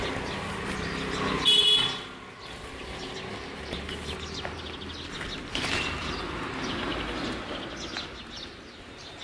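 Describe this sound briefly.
Outdoor ambience with birds chirping and scattered rustling and knocks.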